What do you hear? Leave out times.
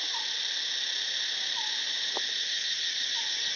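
Steady, high-pitched chorus of forest insects, shrill and unbroken, with faint short chirps from other animals scattered through it.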